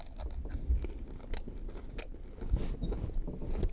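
Close-up biting and chewing of an ice cream drumstick made to look like fried chicken, its crispy outer coating giving a run of sharp crunches and clicks.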